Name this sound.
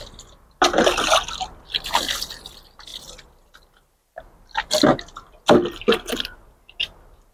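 sink water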